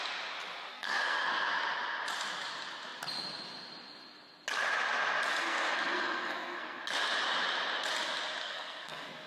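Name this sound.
pelota ball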